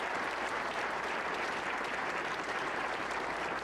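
An audience applauding.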